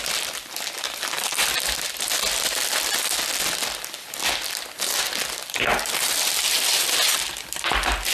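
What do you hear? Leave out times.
Clear plastic packaging bag being slit with a knife blade and pulled open, crinkling and crackling in irregular snaps.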